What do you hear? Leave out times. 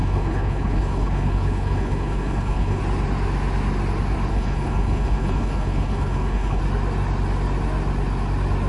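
A heavy truck engine idling steadily, a low even hum that holds without change.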